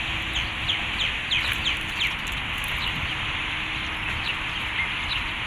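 Birds chirping in the trees: many short calls, each quickly falling in pitch, coming thick in the first half and thinner later. A steady hiss runs underneath.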